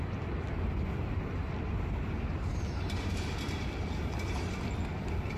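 City street ambience: a steady low rumble of distant traffic, with a thin high whine or squeal joining about two and a half seconds in.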